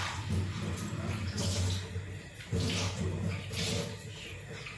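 Water from a kitchen tap running and splashing into a steel sink as things are washed under it, with several louder surges of splashing.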